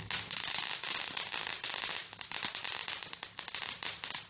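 Consumer ground firework fountain spraying sparks with dense, rapid crackling, a fast irregular spatter of small pops that starts just after the beginning.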